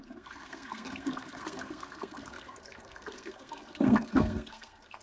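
A toilet flushing: a steady rush of water with gurgling, surging loudest about four seconds in, then draining away more quietly near the end.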